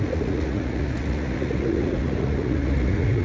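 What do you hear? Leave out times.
Feral rock pigeons cooing: many low, overlapping, throaty coos that repeat and run together, over a steady low background rumble.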